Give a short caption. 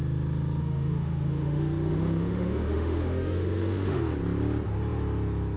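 2006 Ducati Monster 620's air-cooled V-twin engine pulling under way.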